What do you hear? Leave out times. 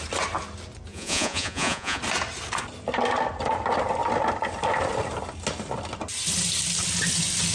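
Vegetable prep at a kitchen sink: a string of light clicks and knocks as chopped vegetables and plastic storage boxes are handled.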